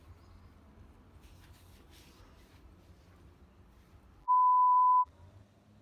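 A single loud, steady, pure-tone censor bleep lasting under a second, about four and a half seconds in; the background drops out entirely beneath it, as when a word is bleeped out in editing. Before it, only faint outdoor background.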